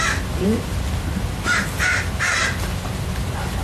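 A crow cawing: one short call at the start, then three caws in quick succession about two seconds in.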